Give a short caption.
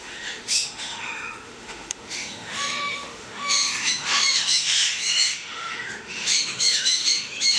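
Young blue-crowned conures squawking, harsh calls repeated in bouts with short lulls between, as one is restrained in the hand for handling.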